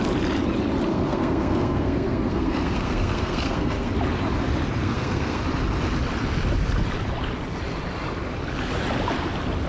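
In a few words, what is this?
surf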